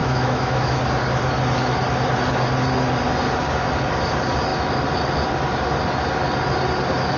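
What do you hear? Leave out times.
Autumn insects singing nearby in a steady, high, thin pulsing trill.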